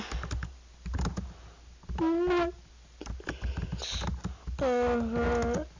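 Wordless voice making a few short held notes: one slightly rising about two seconds in, and a longer one, about a second, near the five-second mark. Low thumps and light taps come between the notes.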